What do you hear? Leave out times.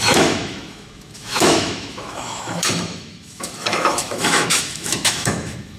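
Steel slide hammer hooked onto a 1957 Chevy Bel Air's sheet-metal body being worked.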